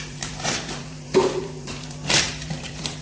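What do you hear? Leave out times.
Cardboard shipping box being handled and its packing tape cut open with a cutter: scattered scrapes and knocks.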